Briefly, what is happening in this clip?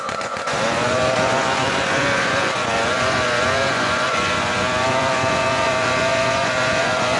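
Stihl chainsaw running at high revs cutting into the trunk of a matoa tree, its pitch wavering under load.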